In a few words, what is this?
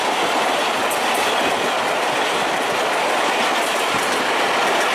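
train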